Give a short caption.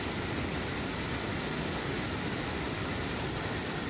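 Steady rush of muddy floodwater pouring through a dam's open spillway gates and churning below.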